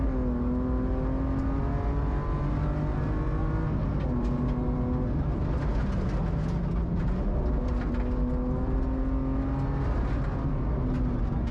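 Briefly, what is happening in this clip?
BMW E36 rally car heard from inside the cabin at full pace on a gravel stage: the engine revs rise and fall again and again through gear changes and braking for corners, over the constant rattle of gravel striking the car.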